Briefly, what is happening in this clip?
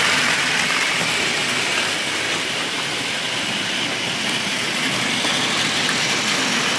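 Several battery-powered Plarail toy Shinkansen trains running at once on plastic track: a steady whirring and rattling of small motors and plastic wheels, with many small clicks.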